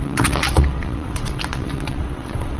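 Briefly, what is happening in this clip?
Soft crinkling, rustling and light clicks of photocard sleeve packaging being handled: a cardboard sleeve box and a resealable plastic bag of matte sleeves.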